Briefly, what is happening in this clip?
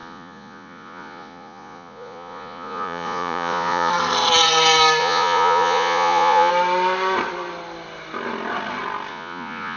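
Mercedes W14 Formula 1 car's 1.6-litre turbocharged V6 hybrid power unit running at speed on track, its note stepping through gear changes.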